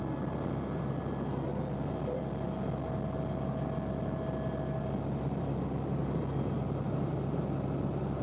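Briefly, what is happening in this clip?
Helicopter in flight heard from inside the cabin: a loud, steady drone of engine and rotor with a low hum and faint steady whines.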